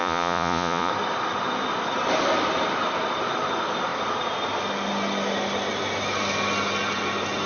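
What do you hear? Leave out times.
Steady factory machinery noise in a roll forming machine plant.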